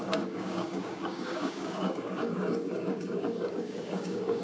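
Motor of a vertical powder packing machine running with a steady hum, with a sharp click shortly after the start.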